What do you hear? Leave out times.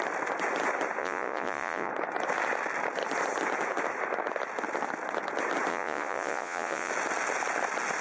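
Many fireworks and firecrackers going off at once from several places across the city, an unbroken din of overlapping crackles and bangs with no pause.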